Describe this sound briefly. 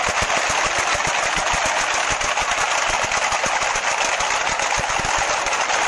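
Many pataraka, the handheld ratchet noisemakers of the Pataraka tradition, being swung and cranked at once in a loud, continuous, rapid clattering rattle.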